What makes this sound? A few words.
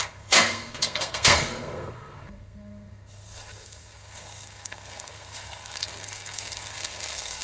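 deep frying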